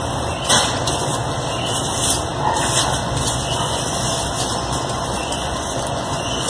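Plastic bag crinkling and rustling in short bursts as a lump of white cold-porcelain clay is handled and unwrapped from it.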